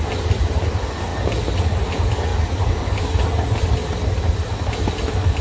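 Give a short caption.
Miniature ride-on train rolling along its narrow-gauge track: a steady low rumble from the wheels and running gear, with light clicking as the wheels pass over the rail joints.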